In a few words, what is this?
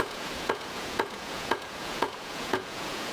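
hand saw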